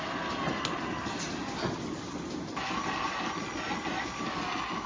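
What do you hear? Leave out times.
Steady machine running noise from milking-parlour equipment, with a handheld rotary teat-prep brush running on a cow's teats.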